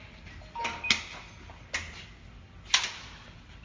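Sharp hand slaps, four in all at about one a second, from palms meeting in slapping handshakes.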